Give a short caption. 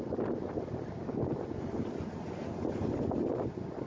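Fishing boat's engine humming steadily under gusting wind on the microphone, with waves washing against the hull as the boat rocks.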